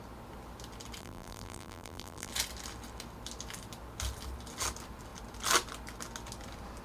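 Foil trading-card pack being torn open and crinkled by hand: a run of faint crackling tears, the loudest about three quarters of the way through.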